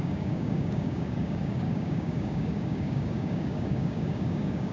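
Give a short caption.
Steady low rushing drone of an airliner's cabin in flight, engine and airflow noise heard from inside the cabin.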